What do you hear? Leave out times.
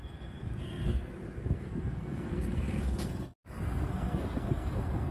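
Wind buffeting the phone's microphone at an open car window, over the rumble of a car driving on the road.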